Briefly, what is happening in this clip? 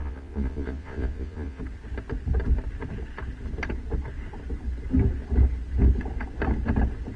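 Wind buffeting a GoPro mounted at the top of a sailing kayak's mast: a constant low rumble with frequent irregular knocks and rattles from the mast and rig.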